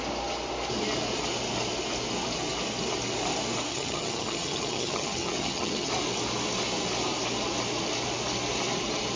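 Model Fourdrinier paper machine running: a steady mechanical drone with a low hum, mixed with running water from the wet wire section. The sound shifts slightly about half a second in.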